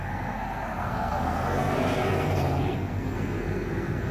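A car driving past: engine and tyre noise swells to a peak about two seconds in and fades away, over a steady low engine hum.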